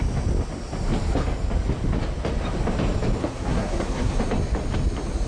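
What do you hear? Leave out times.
White Pass & Yukon Route passenger coach rolling along the narrow-gauge track, heard from the side of the moving car: a steady low rumble of the wheels with a rapid clickety-clack over the rail joints.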